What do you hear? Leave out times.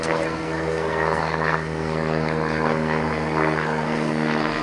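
Piston engine and propeller of a single-engine high-wing light airplane running as it taxies.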